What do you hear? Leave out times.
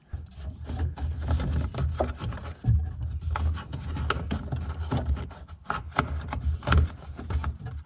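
Irregular clicks, knocks and rustling of hand tools being worked on a bolt holding a car's heater assembly under the dashboard, with dull low thumps in between.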